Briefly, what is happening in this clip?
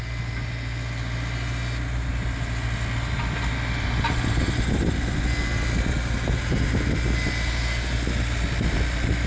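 Diesel engine of a Takeuchi TB175 compact excavator running steadily while it drives a hydraulic earth auger boring into soil.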